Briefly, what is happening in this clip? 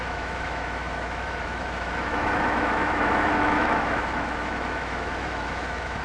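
Vertical boring mill running.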